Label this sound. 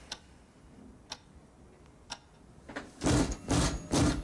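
clock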